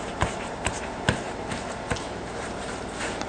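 Hands rolling baguette dough on a floured wooden bench: faint soft shuffling with a few light taps.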